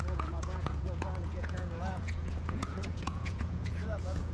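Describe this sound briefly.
Pickleball paddles hitting plastic balls: many sharp, irregular pocks from this and the surrounding courts, under scattered background voices.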